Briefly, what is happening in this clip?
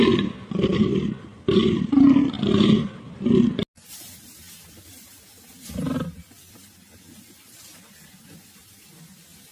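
A run of animal calls, changing from one animal to the next: first fast repeated high calls.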